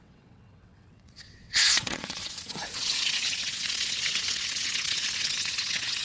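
Outdoor spigot on a galvanized standpipe opened: a sudden loud spurt a little under two seconds in, then a steady gushing stream of water pouring onto the grass. The valve is being run open to bleed air from the pump-pressurized rainwater irrigation line.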